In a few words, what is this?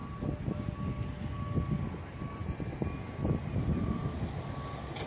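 reversing alarm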